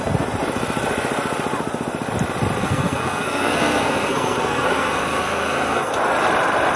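Motorcycle engine running under way on a ride, its pitch rising and falling a little around the middle.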